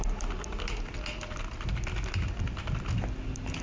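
Typing on a computer keyboard: a quiet run of keystroke clicks at uneven spacing.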